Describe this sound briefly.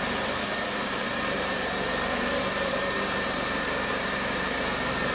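Timberking B-20 portable bandsaw mill running steadily, its engine under load as the band blade saws along a walnut log.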